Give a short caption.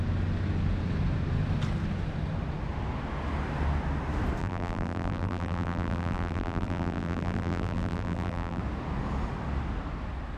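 Motor traffic on a city street: cars and heavier vehicles running and passing.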